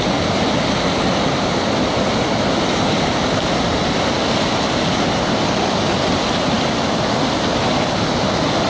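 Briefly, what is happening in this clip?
Thames floodwater pouring through the gates of Hurley weir, a loud, steady rush of white water from a weir that is only just coping.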